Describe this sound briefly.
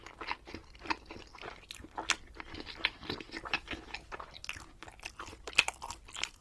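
A person biting and chewing thin-crust pizza close to the microphone, with irregular crisp crunches and wet chewing that go on throughout.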